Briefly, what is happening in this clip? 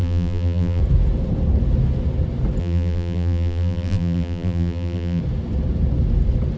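Steady low rumble of a car driving on a wet road, heard from inside the cabin: engine and tyres on wet tarmac.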